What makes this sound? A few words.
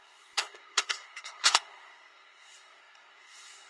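knife chopping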